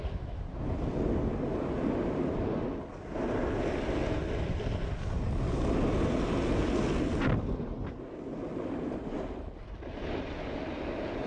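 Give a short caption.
Wind rushing over the camera microphone while a snowboard slides down a groomed slope.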